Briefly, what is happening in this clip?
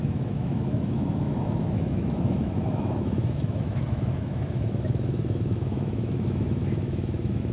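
A motor vehicle engine running steadily, a continuous low rumble that holds the same pitch throughout, with a few faint ticks over it.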